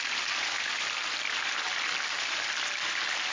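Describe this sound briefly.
Raw chicken escalopes frying in hot oil in a nonstick frying pan.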